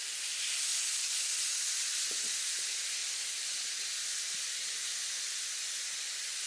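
Pork fillets, celery and kumquats sizzling in sunflower oil in a stainless steel frying pan over high heat: a steady frying hiss, a little louder about a second in.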